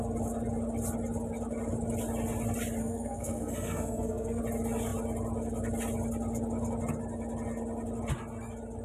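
Fishing boat's engine running with a steady low drone and a constant hum. Short knocks and clatter of fishing gear being handled on deck sound over it, with a sharper knock near the end.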